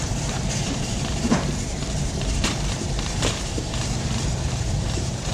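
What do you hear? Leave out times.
Wire shopping cart rolling along a concrete warehouse-store floor with a steady low rumble and a few sharp metal clicks and rattles, over the murmur of other shoppers' voices.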